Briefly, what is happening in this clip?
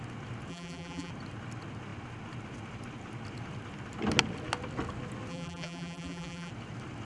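Vehicle engines idling on a snow-covered road, a steady low rumble.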